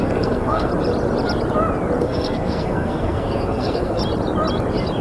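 Outdoor ambience from a microphone at a bald eagle nest: a steady rushing background noise, with many quick high-pitched bird chirps in clusters and a few short calls now and then.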